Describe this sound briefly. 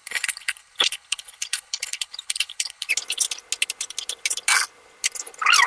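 Thick kare-kare peanut sauce simmering in a pan on a gas burner, bubbles popping in faint, irregular clicks and ticks, with a few brief falling squeaks.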